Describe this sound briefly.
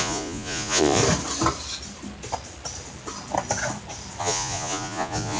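Cardboard boxes being handled: scattered knocks, scrapes and rustles as the opened shipping carton and the rice cooker's product box are touched and moved.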